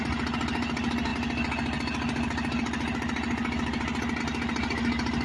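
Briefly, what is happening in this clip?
Fishing boat's engine running steadily at a constant speed as the boat motors along.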